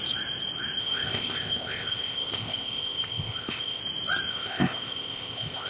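Night forest ambience: a steady high-pitched insect drone, with an animal's short upward chirping calls, a quick run of them at first and then a few louder single chirps. A light knock of the machete against the wooden log sounds once about four and a half seconds in.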